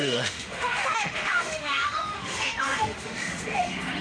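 Children's voices talking and calling out, high-pitched and overlapping at times, as kids play at the edge of a pool.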